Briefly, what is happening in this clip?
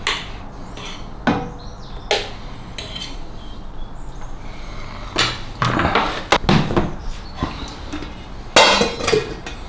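Kitchen clatter: a metal fork knocking and scraping food out of a plastic tub into a frying pan, among scattered knocks of utensils and dishes being handled.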